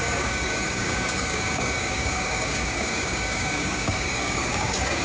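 Countertop blender motor running steadily, blending fruit into juice, with a steady high whine over the motor noise.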